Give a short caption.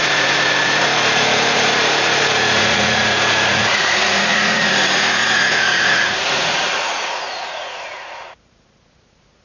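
Reciprocating saw with a metal-cutting blade cutting through the nails between pallet boards, its motor whining steadily under a rough rattle of the blade.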